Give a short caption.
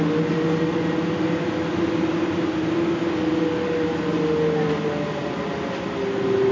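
NAW trolleybus's electric traction drive whining as the bus pulls along, heard from inside the bus.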